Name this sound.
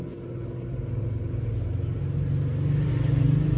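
blower fan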